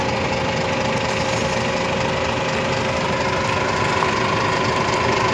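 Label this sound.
truck engine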